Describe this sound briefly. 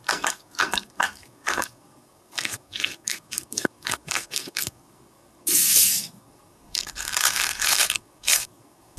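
Close-up crunching and scraping of crumbled pressed face powder, as a metal spatula breaks it up and scrapes it against a metal compact pan.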